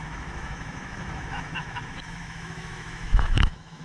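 A steady low engine hum, broken about three and a half seconds in by two loud knocks close together.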